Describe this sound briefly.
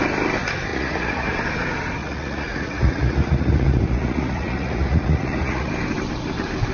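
Harley-Davidson chopper's V-twin engine running as the bike is ridden.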